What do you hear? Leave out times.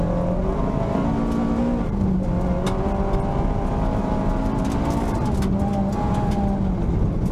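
Rally car engine heard from inside the cabin, pulling hard on a snowy stage. Its pitch climbs and drops several times through gear changes and lifts, with scattered sharp ticks and knocks over it.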